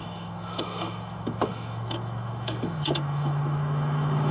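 Scattered metal clicks and taps from parts being handled at a Jeep Cherokee XJ's front axle knuckle and hub, with one sharper click about three seconds in. Under them a steady low drone grows louder toward the end.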